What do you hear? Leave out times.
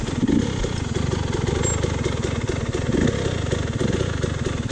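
Dirt bike engine running at low trail speed, the revs rising and falling as the throttle is opened and closed.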